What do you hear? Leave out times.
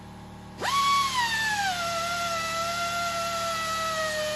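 Air-powered 3/8-inch belt sander grinding down a steel weld.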